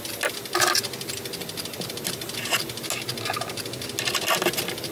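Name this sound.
lathe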